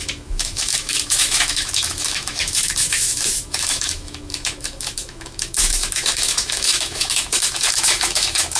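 Trading-card pack wrapper being crinkled and torn open by gloved hands, a dense crackling with one sharp, loud tear about five and a half seconds in.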